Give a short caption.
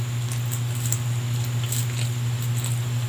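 A spoon clinks and scrapes on a plate while someone eats.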